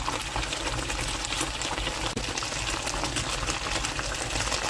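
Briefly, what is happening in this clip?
Thick butter chicken gravy simmering in a pan: faint bubbling with many small pops.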